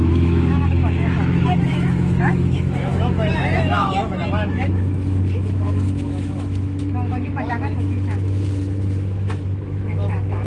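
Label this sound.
engine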